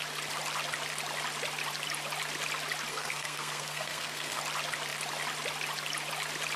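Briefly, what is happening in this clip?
Shallow woodland stream running over stones, an even rush of water with fine splashes, with a steady low hum underneath.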